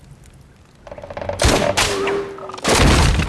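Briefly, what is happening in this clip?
Gunfire.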